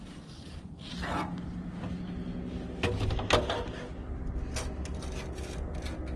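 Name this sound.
handling noise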